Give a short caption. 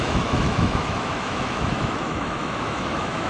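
Sea surf breaking on a sandy beach, a steady rushing noise of waves.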